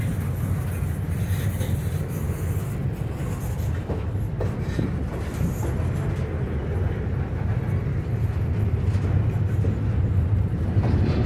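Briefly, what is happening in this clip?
Double-stack intermodal freight train's well cars rolling past: a steady low rumble of steel wheels on rail, with scattered light clicks.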